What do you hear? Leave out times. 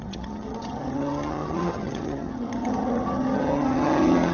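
Toyota 2GR-FE 3.5-litre V6 with Stage 1 camshafts, headers and a free-flowing, unrestricted exhaust, under wide-open-throttle acceleration, heard from inside the MR2's cabin.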